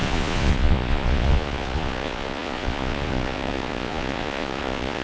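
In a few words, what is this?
stream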